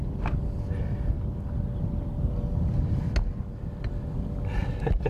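Low wind rumble on the microphone over a steady motor hum, with a few short knocks.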